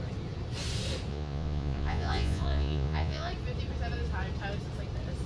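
Inside a New Flyer XD60 articulated diesel bus: a short hiss of compressed air about half a second in, then the engine rumble swells from about one and a half seconds in as the bus moves off.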